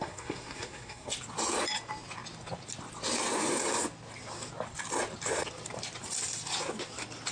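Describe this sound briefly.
Close-up eating sounds: repeated short, noisy slurps of noodles and broth, with utensils clinking against glass bowls and plates.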